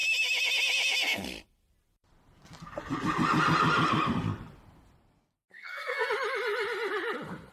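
Mustang (horse) whinnying three times. The first and last calls waver and fall in pitch; the middle one is lower and rougher.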